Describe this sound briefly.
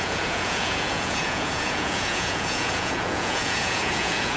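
Old GE diesel switcher locomotive creeping along with a loaded flatcar, its engine a steady low rumble. Short high squeals come from the wheels on the rails.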